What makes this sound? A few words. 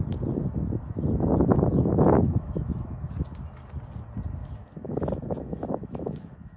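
footsteps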